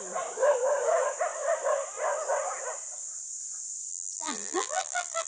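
Several dogs whining and yipping over one another for about three seconds. After a short pause comes a quick run of short high yelps. A steady high cricket chirring runs underneath.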